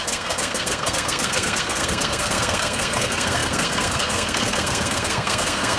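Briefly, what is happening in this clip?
Boeing PT-17 Stearman's seven-cylinder Continental R-670 radial engine idling just after start-up, running loud and steady with the propeller turning.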